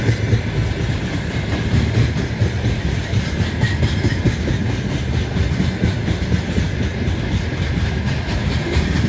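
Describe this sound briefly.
Coal freight train hauled by a VL80S electric locomotive approaching and passing.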